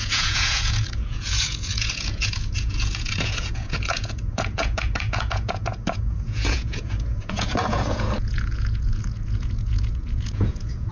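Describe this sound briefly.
Ochazuke seasoning sachet crinkling in the hands and being shaken out over bowls of rice.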